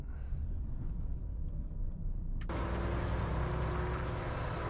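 A lorry's diesel engine running slowly while reversing a box trailer. About two and a half seconds in, a loud steady hiss of engine and yard noise opens up, heard from outside the cab.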